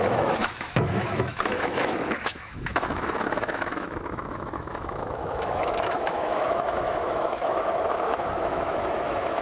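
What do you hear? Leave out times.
Skateboard wheels rolling over rough asphalt and concrete, with several sharp clacks of the board striking the ground.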